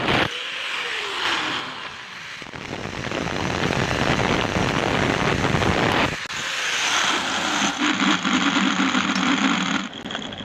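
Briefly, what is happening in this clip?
Electric angle grinder with a cutting disc cutting 1-inch square hollow steel tube with a 2 mm wall, in several long runs. Short knocks and clatter of the metal being handled come in between the runs.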